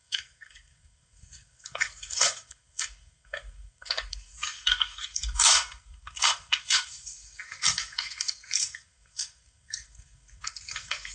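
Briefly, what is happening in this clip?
Stiff paper and clear sticky tape being handled while a paper box's sides are taped down: irregular sharp crackles, taps and rustles.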